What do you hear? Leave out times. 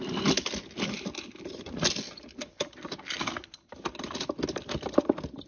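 Small toy pieces clattering and rattling in quick, irregular clicks and knocks, as they are handled and pushed into a container.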